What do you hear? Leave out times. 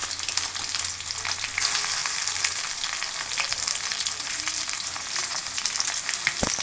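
Sliced onions and tomatoes sizzling and crackling in hot oil in a stainless steel kadai.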